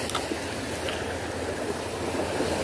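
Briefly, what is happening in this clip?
Small sea waves washing and breaking over a rocky shoreline, with wind rumbling on the microphone.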